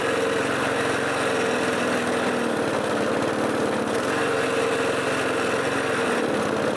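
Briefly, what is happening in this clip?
Briggs & Stratton Quattro 4 hp single-cylinder four-stroke lawn mower engine running steadily, not revving as high as it should: the owner puts this down to a governor spring weakened with age.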